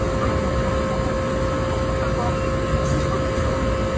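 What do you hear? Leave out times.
A steady hum holding one constant tone over an even low rumble, with no change and no distinct knocks.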